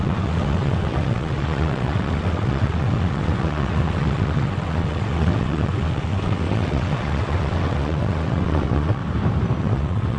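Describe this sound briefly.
Steady wind buffeting on the microphone of a camera riding on a moving motor scooter, with the scooter's engine and road noise underneath.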